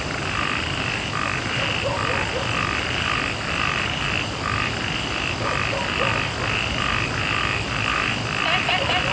茅埔坑溪生態公園, 埔里鎮桃米里 - Frogs chirping
Frogs chirping, Dogs barking, in the Wetland Park
Zoom H2n MS+XY
Puli Township, 桃米巷11-3號, 10 August 2015